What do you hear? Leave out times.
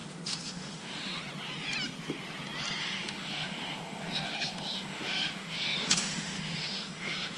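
Wild birds calling around the water: many short, high chirps and whistled notes overlapping.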